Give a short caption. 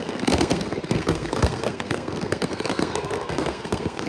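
Many fireworks and firecrackers going off at once: a dense, unbroken crackle of pops and bangs, some louder booms standing out among them.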